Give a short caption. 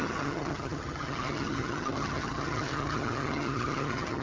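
Enduro motorcycle engine running hard, its pitch rising and falling as the throttle is worked.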